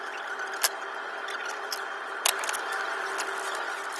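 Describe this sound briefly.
A steady hum with three sharp clicks and a few fainter ticks as a roll of tape and sheets of paper are handled and folded.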